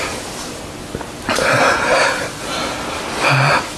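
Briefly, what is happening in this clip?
A man breathing hard through his mouth in a string of irregular wheezing gasps, each a short hissy breath with silence between: his reaction to the burn of extremely spicy fire noodles.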